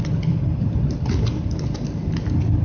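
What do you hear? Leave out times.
Hands handling a plastic-wrapped cardboard box: scattered crinkles and taps of the shrink wrap.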